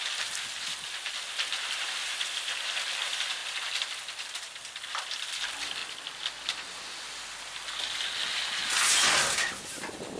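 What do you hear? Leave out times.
A load of gravel pouring and sliding out of a raised dump truck bed onto a pile, a steady hissing rush.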